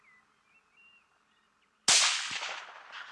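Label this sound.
rifle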